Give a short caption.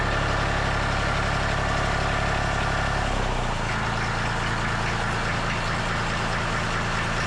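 1964 Massey Ferguson 35X tractor's three-cylinder Perkins diesel engine idling steadily, running on its freshly rebuilt fuel lift pump.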